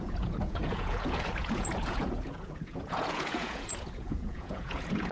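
Wind rumbling on the microphone over water lapping against the hull of a drifting boat at sea, with a few sharp knocks.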